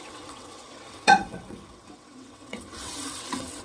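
Fish stock poured into a pot of frying pepper-and-tomato sauce, the sauce sizzling, with a wooden spoon stirring. A single sharp clink comes about a second in, and the hiss grows louder near the end.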